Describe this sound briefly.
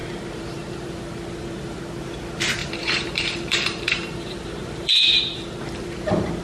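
A glass of rosé wine being poured over ice: scattered clinks of glass and ice and the handling of the bottle, with liquid pouring into a stemmed wine glass. A faint steady hum runs underneath.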